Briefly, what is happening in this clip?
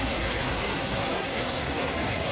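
Long freight train of autorack cars rolling past, a continuous rumble and rattle of wheels on rail with a thin steady squeal.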